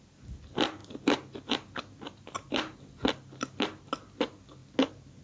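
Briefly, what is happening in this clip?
Dry pieces of peschanka, an edible clay, crunching as they are bitten and chewed.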